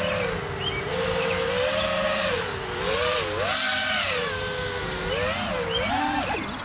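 Brushless motors and propellers of a 4S freestyle FPV quadcopter, a TBS Source One build, whining in flight, the pitch rising and falling with each throttle punch. There is a short burst of hiss about halfway through.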